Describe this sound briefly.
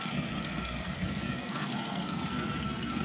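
Steady engine noise of heavy machinery running, with a thin, steady high whine through it.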